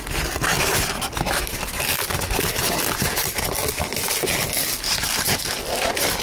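Cardboard box being torn and pulled open by hand, with irregular ripping, crinkling and scattered sharp cracks of the flaps.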